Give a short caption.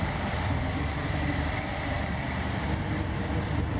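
Heavy six-wheeled military trucks, including a truck-mounted howitzer and a tank transporter carrying a tank, driving past in a close column: a steady, loud rumble of diesel engines and big tyres on the road.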